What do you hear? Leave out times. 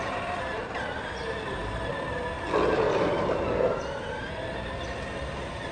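Electric motor and gearbox of a child's battery-powered ride-on toy motorbike whining steadily as it drives.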